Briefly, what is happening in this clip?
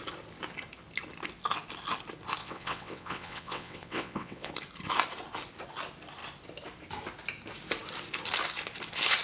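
Close-miked chewing of McDonald's french fries with wet mouth smacking.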